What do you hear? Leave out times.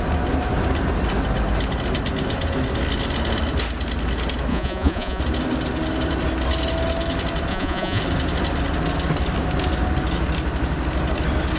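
Train running along the line, heard from its rear cab.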